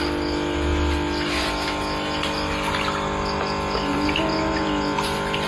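Steady hum of an aquarium pump, with faint water sounds and a few small clicks.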